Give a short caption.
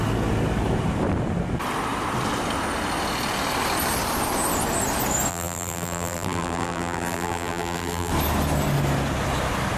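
Diesel city buses passing and pulling away on a busy road, engines running under steady traffic noise. The sound jumps abruptly a few times as one bus gives way to the next.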